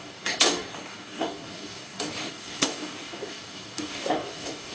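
A spatula stirring and turning rice pulao in a non-stick kadai, with irregular scrapes and taps against the pan, about seven of them, over a faint sizzle.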